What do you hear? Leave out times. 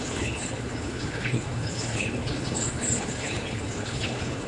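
Small songbirds giving scattered short, high chirps over a steady low background rumble.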